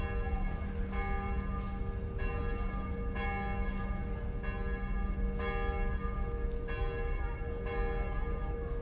Brussels, Parvis de Saint-Gilles, the bells